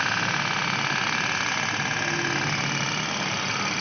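Candle-heated tin pop-pop steam boat running on water, its heated twin pipes pulsing out a rapid, steady putt-putt as steam drives water out and the boat pushes forward.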